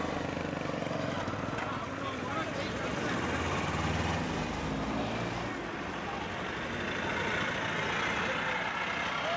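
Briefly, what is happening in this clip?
Trucks driving past one after another, their diesel engines running.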